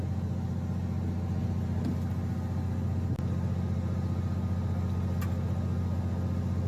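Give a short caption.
Fishing boat's engine running steadily, a constant low hum at one level throughout. A few sharp clicks sound over it.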